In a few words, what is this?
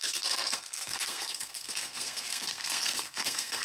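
plastic packaging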